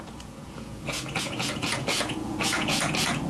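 Pump-action setting spray bottle (e.l.f. Makeup Mist & Set) misting the face in a quick run of short sprays, about ten of them, starting about half a second in.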